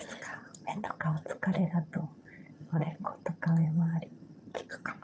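Whispered, close-up conversation between a massage therapist and her client: soft speech that breaks off into short pauses.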